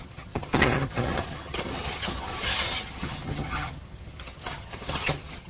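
Rustling and light knocks of packaged items being handled while someone rummages through a box of purchases.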